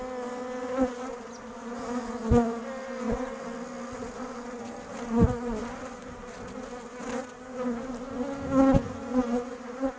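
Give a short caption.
Honeybee buzzing with its wings: a steady hum that wavers in pitch. Several sharp knocks break in.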